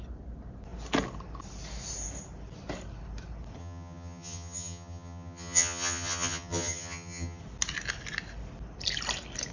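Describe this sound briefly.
Batter-mixing sounds at a stainless steel mixing bowl: liquid ingredients poured in and a wire whisk stirring and clicking against the metal, in several short spells with a few sharp clicks. A faint steady low hum runs underneath.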